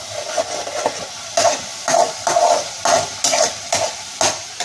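Onion paste sizzling as it fries in hot mustard oil in a metal kadai, stirred with a metal spoon. From about one and a half seconds in, the spoon scrapes and knocks against the pan about twice a second.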